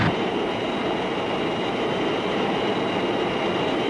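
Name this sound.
jet engine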